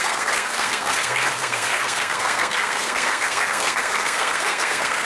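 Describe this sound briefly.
A large audience applauding steadily and at length, with dense, even clapping throughout.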